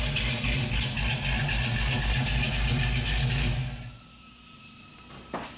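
1968 Chevrolet Camaro's LS3 V8 engine idling with an uneven, pulsing exhaust rumble, then shut off about three and a half seconds in. Two short knocks follow near the end.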